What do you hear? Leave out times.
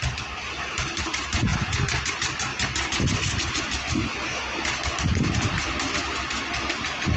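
Paintbrush dabbing acrylic paint onto watercolour paper on an easel.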